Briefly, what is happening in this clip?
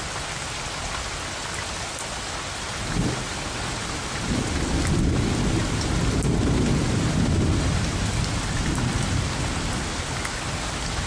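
Steady rain with rolling thunder.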